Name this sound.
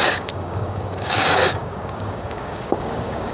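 knife scraping wood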